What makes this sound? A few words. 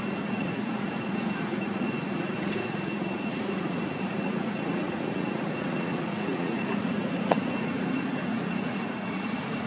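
ambient noise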